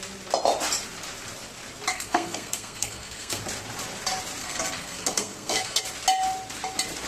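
Metal spoon scraping and knocking inside an aluminium pressure cooker while stirring thick masala and meat, with repeated sharp clinks and a short metallic ringing a little after halfway.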